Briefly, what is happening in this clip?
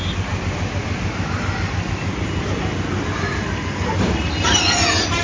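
Steady low motor hum while diesel is pumped into a truck's fuel tank.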